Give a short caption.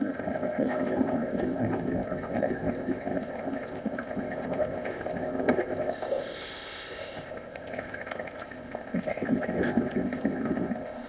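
Scuba diver breathing through a regulator underwater: three short hisses on the inhale, and long bubbling rumbles as exhaled air streams out.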